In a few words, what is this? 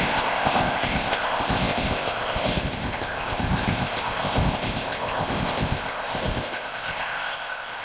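passenger train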